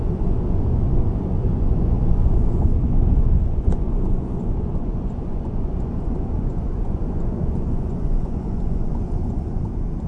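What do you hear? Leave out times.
Car driving through city traffic: a steady low rumble of road and engine noise.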